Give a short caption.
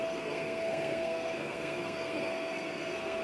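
A Vax upright vacuum cleaner runs with a steady motor whine.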